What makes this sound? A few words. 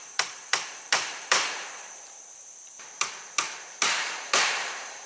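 hammer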